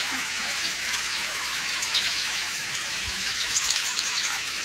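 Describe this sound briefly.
Steady rain falling, a faint hiss dotted with many small drop ticks.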